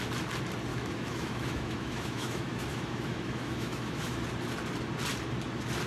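Plastic spawn bag crinkling and rustling as it is rubbed down with an isopropyl-soaked paper towel, in short irregular crackles with the sharpest about five seconds in, over a steady hiss.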